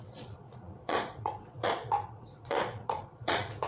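Table tennis rally: a celluloid ping-pong ball clicking sharply off the paddles and the table top, about eight clicks starting a second in.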